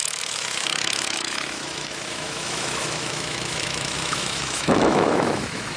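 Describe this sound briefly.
Surf washing on the shore and wind on the microphone, rising and falling in slow swells, over a steady low engine hum from a distant motorboat.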